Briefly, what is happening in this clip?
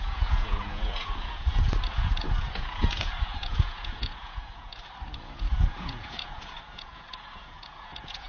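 A large flock of sandhill cranes calling, many rolling, trumpeting calls overlapping in a continuous chorus, with intermittent low rumbles on the microphone.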